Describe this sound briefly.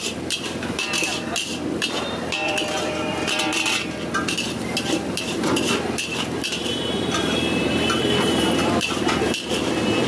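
Long-handled steel spatula clanking and scraping against a large metal wok as Schezwan fried rice is stirred and tossed, in quick irregular strikes.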